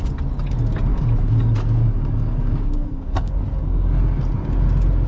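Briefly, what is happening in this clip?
Articulated lorry's diesel engine running with a steady low rumble, with a few faint clicks.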